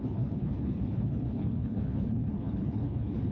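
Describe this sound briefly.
Steady, even cabin roar of an Embraer 170 airliner in its climb, mostly low in pitch: the engines at climb power and airflow over the fuselage, heard from inside the passenger cabin.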